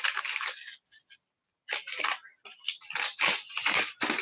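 Brown wrapping paper around a book rustling and crinkling as it is unfolded by hand, in irregular bursts with a short pause about a second in.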